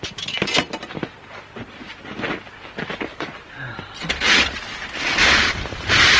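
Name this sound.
chimney brush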